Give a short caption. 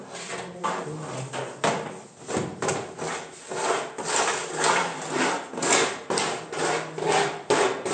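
Hand work on wood.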